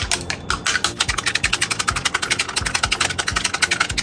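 Long wooden cooking chopsticks beating eggs in a measuring jug: a fast, even clicking of the chopsticks against the jug's sides, about ten clicks a second.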